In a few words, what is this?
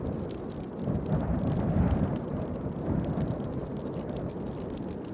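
rumble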